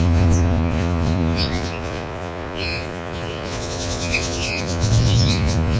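European goldfinches giving short, high, scattered chirps and twitters, among many light clicks.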